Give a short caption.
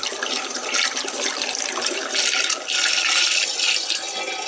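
Distillate pouring from a glass jar through a plastic funnel into an oak barrel.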